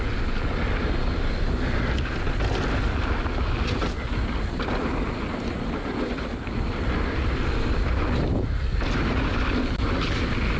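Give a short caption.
Mountain bike descending a rough dirt trail: a steady rush of wind on the microphone and tyre noise, with a few sharp knocks from the bike over rough ground.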